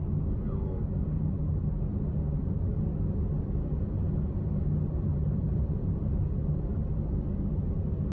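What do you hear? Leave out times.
Steady low rumble of a car's engine and road noise inside the cabin while driving.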